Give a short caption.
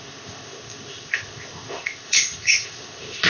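Small spring-loaded thread snips clicking as they snip the thread.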